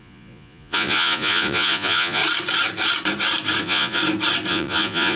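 A flat hand file rasping along the edge of a sandblasted steel billhook blade in quick back-and-forth strokes, several a second, starting about half a second in and tailing off near the end. The file is taking down the nicks and dents along the blade's edge.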